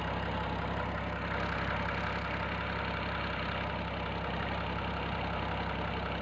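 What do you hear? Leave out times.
Engine of a homemade backhoe idling steadily, heard up close in the engine bay.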